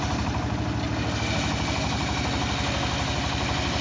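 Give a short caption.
Home-built circular saw rig driven by a single-cylinder diesel engine, running steadily while timber is fed through the blade.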